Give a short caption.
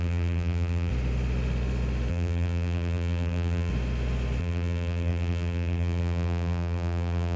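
John Deere 317 skid steer's diesel engine starting cold below freezing after the glow plugs.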